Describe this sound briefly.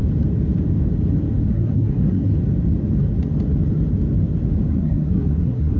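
Steady low rumble inside the cabin of a Ryanair Boeing 737-800 climbing after takeoff: the jet engines and the airflow over the fuselage.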